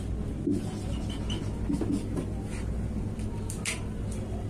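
Felt-tip marker writing on a whiteboard: a few faint short strokes and taps, with one sharper click almost four seconds in.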